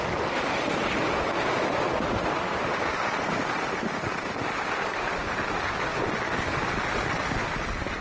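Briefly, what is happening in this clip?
Wind rushing over the camera microphone and skis hissing over the snow during a downhill run, an uneven whooshing that swells and fades.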